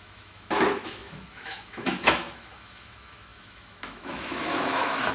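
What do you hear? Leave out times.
Things being handled on a kitchen shelf.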